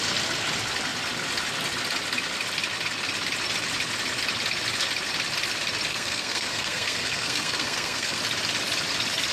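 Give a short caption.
An engine running steadily.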